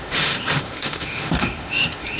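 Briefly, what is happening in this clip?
Dry fan-palm fronds rustling and crackling as they are handled and laid over a roof frame.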